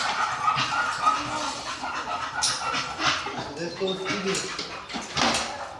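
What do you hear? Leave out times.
A dog panting, with people chatting indistinctly in the background.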